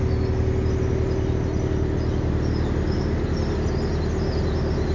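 Large agricultural machine with a round sheet-metal drum running steadily: a loud, even hum with a steady higher tone over it, and faint high squeaks scattered through.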